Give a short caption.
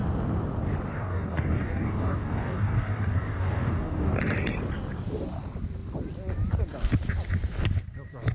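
Wind buffeting the camera microphone in paraglider flight: a steady low rumbling rush that swells and eases.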